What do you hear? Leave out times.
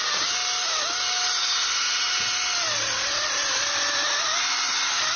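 INGCO CGSLI20682 20V cordless mini chainsaw running with a steady high whine, its pitch sagging each time the chain bites into a branch. The motor stops and restarts several times between cuts.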